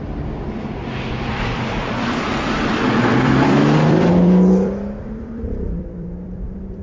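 BMW 435i Gran Coupé accelerating past, its engine note rising in pitch as it approaches and loudest about four and a half seconds in, then dropping to a lower pitch and fading as it drives away.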